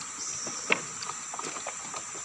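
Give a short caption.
Gill net being hauled into a wooden dugout boat: scattered knocks on the wooden hull and splashes of water as the net, fish and paddle are handled. Behind it runs a steady high insect drone.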